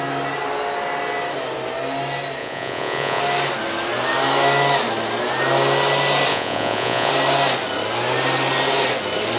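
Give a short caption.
A small two-stroke engine on a garden power tool, revved up and down over and over.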